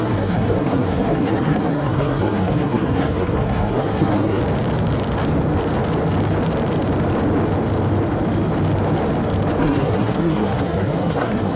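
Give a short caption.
Small rail vehicle travelling along the track, its engine running steadily under an even running noise.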